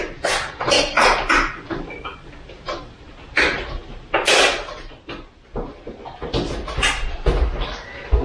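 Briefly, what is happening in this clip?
A roller window shade and its mounting clips being handled and fitted at the window sill: an irregular run of clicks and knocks.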